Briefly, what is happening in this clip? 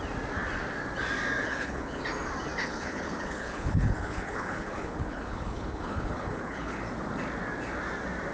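Irish Rail 22000 class diesel multiple unit pulling away into the distance.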